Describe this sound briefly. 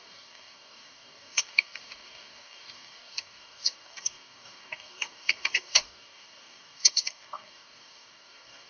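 Computer keyboard keys clicking as a command is typed, sparse and irregular single keystrokes.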